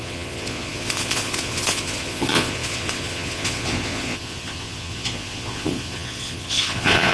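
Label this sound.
sizzling batter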